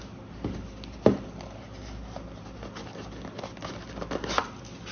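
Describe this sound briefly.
Handling noise of a cardboard watch box being opened: card scraping and rubbing, with a few sharp knocks.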